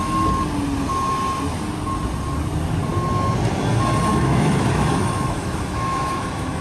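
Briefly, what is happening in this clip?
Concrete mixer truck reversing.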